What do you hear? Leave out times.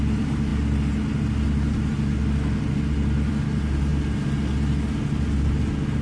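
A boat's engine running steadily under way, a constant low drone with a regular low pulse.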